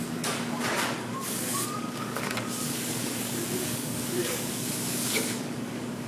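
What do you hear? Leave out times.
Steady hiss and low hum of room noise, with faint voices in the background and a few short knocks.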